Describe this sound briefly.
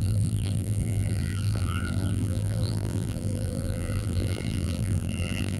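Small birds chirping and calling, many short quick notes scattered throughout, over a steady high hiss and a low rumble of background noise.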